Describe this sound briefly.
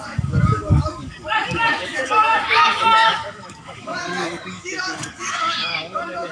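Indistinct shouts and chatter from children and people on the sideline at a youth football game.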